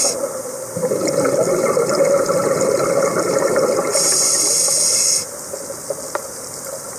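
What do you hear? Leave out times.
Scuba diver breathing underwater through a regulator.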